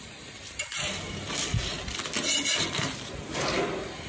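Irregular scraping and rubbing strokes, several in quick succession about midway through.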